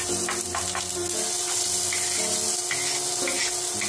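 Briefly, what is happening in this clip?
Chopped onion and garlic frying in oil in a nonstick pan, stirred with a spatula.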